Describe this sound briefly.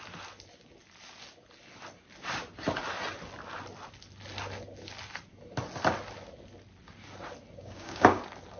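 Wet bread-cube stuffing being tossed and pressed in a disposable aluminium foil pan with a spatula and a hand: irregular soft crinkling and scraping of the thin foil, broken by a few sharper clicks.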